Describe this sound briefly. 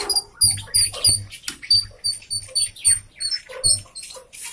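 Caged budgerigars and cockatiels chirping and chattering in short calls.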